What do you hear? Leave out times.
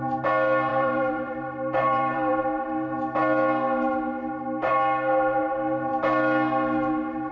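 Great church bell, the Grand'Cloche, swinging high in full peal.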